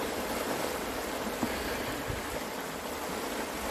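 River rapids rushing, a steady, unbroken wash of water noise.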